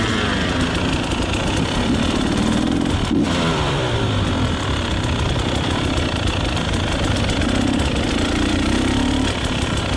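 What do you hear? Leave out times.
Two-stroke Husqvarna dirt bike engine heard from on the bike while riding a trail, the throttle opened and shut again and again so the engine note rises and falls.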